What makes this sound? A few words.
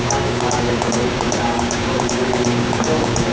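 computer mouse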